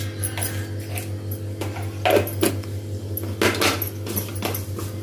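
Mustard seeds going into hot oil in a kadhai: a few sharp clicks and pops, starting about two seconds in, over a steady low hum.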